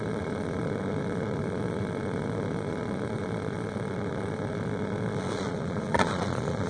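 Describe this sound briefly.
A 2004 Kia Rio's 1.6-litre four-cylinder engine idling while still cold after a start at about −24 °C, heard from inside the cabin.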